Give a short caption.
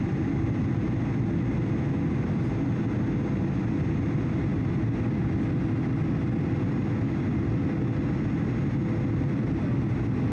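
Cabin noise of a Boeing 737-800 on approach, heard from a window seat beside its CFM56-7B turbofan engine: a loud, even, low rumble of engine and airflow with a faint steady tone above it.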